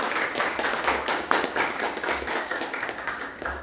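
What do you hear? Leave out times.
Applause.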